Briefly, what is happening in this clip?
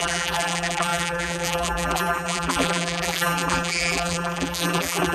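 Badminton rackets striking shuttlecocks in a large echoing sports hall.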